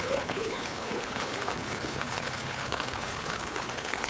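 Steady patter of rain, with faint voices in the first second.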